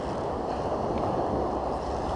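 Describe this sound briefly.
Ocean surf washing up on the beach, a steady rushing noise, with wind on the microphone adding a low rumble.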